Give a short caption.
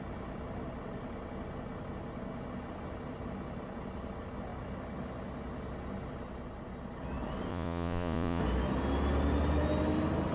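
Interior sound of a 1999 Mercedes-Benz O405NH bus under way, its engine and drivetrain running.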